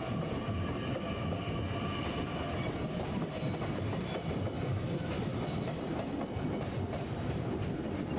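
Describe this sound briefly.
A four-car JR Kyushu 817 series electric train passing close over a level crossing, its wheels clattering over the rail joints.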